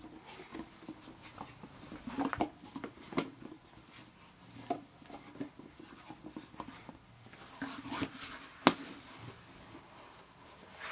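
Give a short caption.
Irregular rubbing, rustling and soft knocks of hands pulling on and adjusting a silicone mask.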